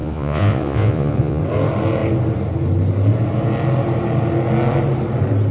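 Monster truck engine running loudly and revving, its pitch rising and falling several times.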